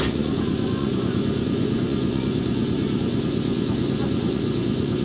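Steady low hum of a stationary electric train's onboard equipment. A single sharp click comes a fraction of a second in.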